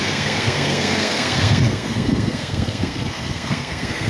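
Wind buffeting the microphone over steady traffic noise and tyres on a wet road, as a single-deck bus approaches.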